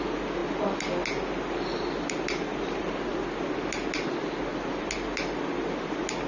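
Water bubble wall panel running, with a steady low bubbling hiss of air rising through the water. Over it, sharp clicks come in pairs a fifth of a second apart, about every second and a quarter.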